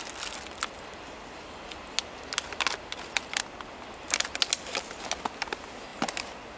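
Clear plastic clamshell packaging being handled: scattered sharp clicks and crinkles, bunched in a few short flurries.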